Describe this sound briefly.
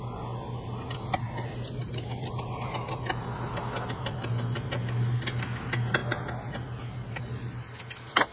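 Scattered light metallic clicks and clinks of a hand wrench working on bolts at the car's condenser mounting.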